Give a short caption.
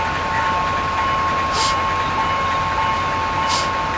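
Sri Lanka Railways rail bus rolling slowly with its diesel engine running.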